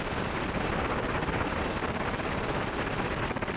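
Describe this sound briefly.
Loud, steady, harsh noise recorded by a RunCam 2 action camera's built-in microphone on a flying RC aircraft, with a thin steady whine running through it. It is the 'horrible sound' that drowns out the motors and propellers, which the owner suspects is a hardware or firmware fault in the camera.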